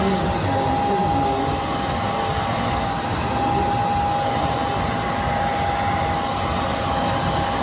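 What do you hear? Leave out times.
Handheld hair dryer running on a steady blast: an even rushing of air with a steady whine from its motor.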